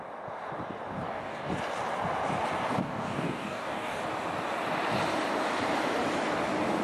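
GE C40-8 (Dash 8-40C) diesel-electric freight locomotive approaching with its train, its 16-cylinder diesel engine and the rolling train growing steadily louder. Wind buffets the microphone now and then with low thumps.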